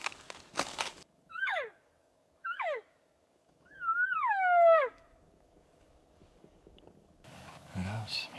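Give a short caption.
Footsteps through dry brush.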